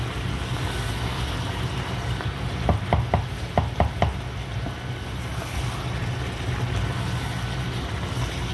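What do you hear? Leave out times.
Stew simmering and sizzling in a pan over a steady low hum.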